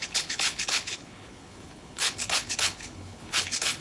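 Short rustling hisses, several in quick succession, coming in three clusters as a curly wig is styled by hand.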